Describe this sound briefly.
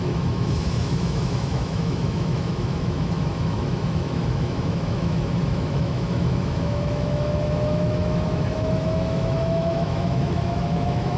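Hankyu train's pneumatic sliding doors shutting, reopening and shutting again, with bursts of air hissing and thuds as the door leaves meet, over the steady hum of the standing train.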